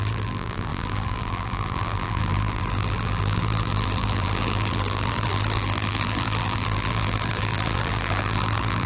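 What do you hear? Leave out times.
Honda Twister 250 single-cylinder four-stroke engine running at steady road speed.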